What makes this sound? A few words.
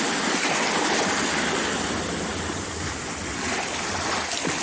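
ocean waves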